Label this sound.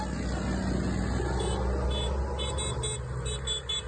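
tractor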